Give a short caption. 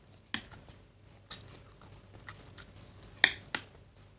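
Close-up eating sounds: chewing fried noodles and rice, with a few sharp clicks of a spoon.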